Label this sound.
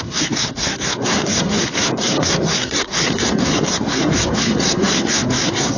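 hand saw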